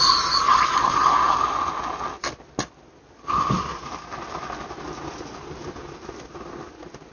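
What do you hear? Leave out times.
Water being poured into a baby bottle.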